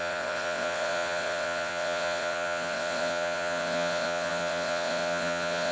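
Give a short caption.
Handheld electric blow dryer running steadily, blowing air onto the paper to dry a wet watercolour wash. An even rushing noise with a steady hum in it.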